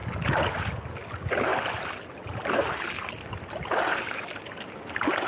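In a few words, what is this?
water splashing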